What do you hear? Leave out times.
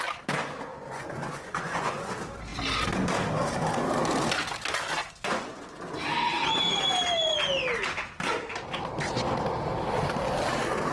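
Skateboard wheels rolling on concrete, broken by many sharp clacks of tail pops and landings and scraping grinds on ledges.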